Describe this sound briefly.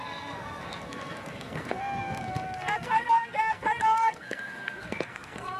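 Field hockey players and sideline spectators shouting, several voices calling at once and overlapping, with no clear words.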